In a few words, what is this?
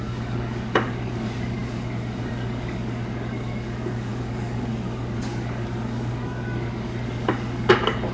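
skillet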